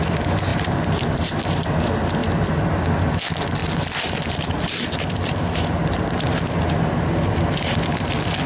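Trading cards and pack wrappers being handled: irregular crinkling and rustling with small clicks, busiest in the middle.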